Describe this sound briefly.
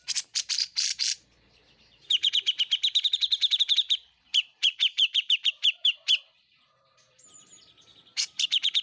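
Cucak jenggot (grey-cheeked bulbul) singing in loud phrases of fast, repeated notes.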